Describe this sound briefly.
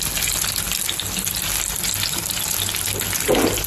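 Besan-battered egg bondas frying in hot oil: a steady crackling sizzle.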